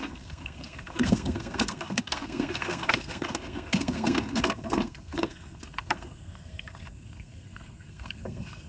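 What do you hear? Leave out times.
Fish, a nylon net and a bamboo basket being handled in a wooden boat: irregular knocks, rattles and rustling in several bursts.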